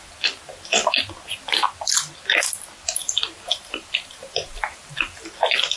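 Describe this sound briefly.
Close-miked chewing of a mouthful of soft bread.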